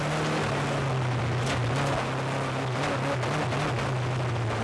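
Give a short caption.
Ford Escort race car's engine heard from inside the cabin, running hard under load, its pitch rising and dropping again and again through gear changes and throttle lifts, over steady tyre and road noise from the loose track.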